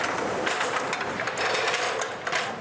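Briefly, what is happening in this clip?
Extension ladder knocking and rattling against rock as it is set up and climbed.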